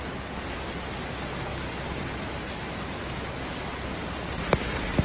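Steady hiss of heavy rain, with two short sharp clicks near the end.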